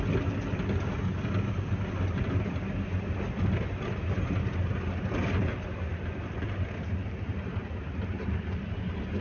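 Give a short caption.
Steady low rumble of engine and road noise heard from inside a moving car in traffic.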